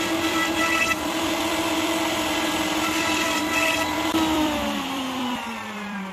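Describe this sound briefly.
Light clicks and knocks of hand work, with a short stretch of soft scraping.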